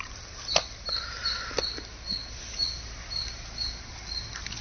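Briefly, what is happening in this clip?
A duck being plucked by hand: scattered rustles and soft tearing as feathers are pulled out.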